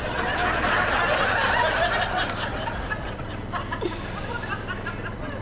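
Comedy club audience laughing, a big laugh that swells about a second in and then slowly dies down.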